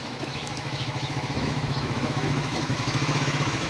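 Small motorcycle engine running steadily as it rides closer, growing gradually louder.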